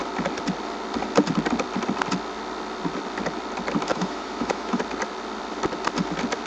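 Computer keyboard being typed on: faint, irregular key clicks, a few a second with short pauses between words, over a steady low hum.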